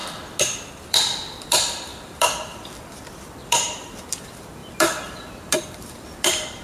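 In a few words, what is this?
wood strikes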